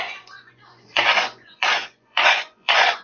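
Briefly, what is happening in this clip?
Six sharp knocks of a kitchen utensil on a hard surface: one, a short pause.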